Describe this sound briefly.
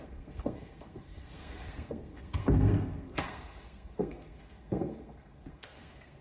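A panelled interior door handled and pushed open, with knocks and bumps.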